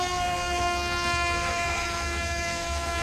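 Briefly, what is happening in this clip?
Parrot Disco fixed-wing drone's electric motor and rear propeller.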